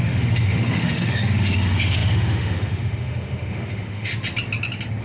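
Long-tailed shrike giving short scratchy chirps in two bouts, over the low rumble of a passing motor vehicle that fades away.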